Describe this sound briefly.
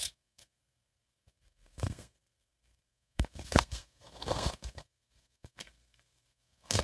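Crinkly Lemona vitamin-C stick sachet crackling and rustling in irregular bursts as a cat bites and bats at it, with short quiet gaps in between.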